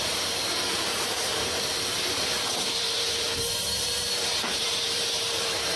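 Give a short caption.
Numatic Hetty cylinder vacuum cleaner running over powder-strewn carpet.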